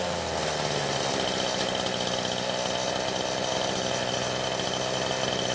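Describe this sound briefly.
Kawasaki TJ27 brush cutter's 27 cc two-stroke engine (34 mm bore) running just after being pull-started. It revs up and down in about five slow swells.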